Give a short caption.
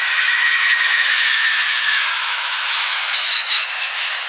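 Boeing 747-400's four jet engines at takeoff power, a loud jet roar with a high whine that sags slightly in pitch as the airliner rolls past and lifts off.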